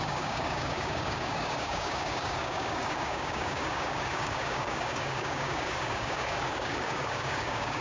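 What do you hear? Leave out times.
Shallow woodland creek babbling steadily over a stony riffle.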